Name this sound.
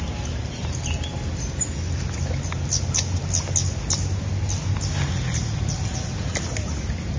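bird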